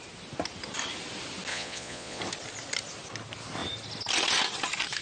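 Snail shells being cracked open by hand: scattered small crunches and clicks, with a short louder burst of noise near the end.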